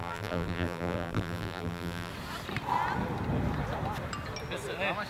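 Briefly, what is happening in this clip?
Indistinct chatter of several people talking at a distance.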